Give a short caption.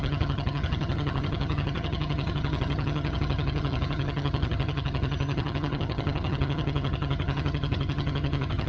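Farm tractor engine idling steadily at close range, an even low running sound with no revving.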